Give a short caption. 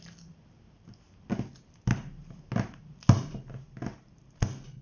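Sticky bread dough being kneaded by slap and fold: it is lifted, slapped down onto a metal board and folded over.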